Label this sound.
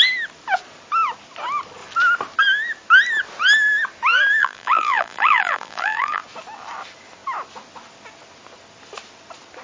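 puppy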